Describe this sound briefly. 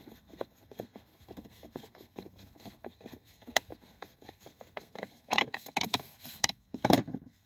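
Irregular clicks, scrapes and rubbing of a screwdriver working the single mounting screw on the hazard relay's metal bracket, with hands handling the relay and surrounding plastic trim.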